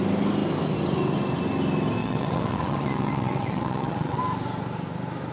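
A motor vehicle's engine running nearby, a steady low hum that slowly fades away, with a few faint high chirps over it.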